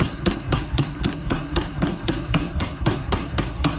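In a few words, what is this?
power hammer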